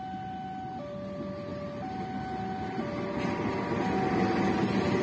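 Railway level-crossing warning alarm, a two-tone signal switching between a higher and a lower tone about once a second. A CC206 diesel-electric locomotive hauling a passenger train runs past close by, its engine hum and wheel noise growing louder from about three seconds in.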